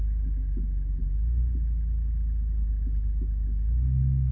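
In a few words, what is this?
car engine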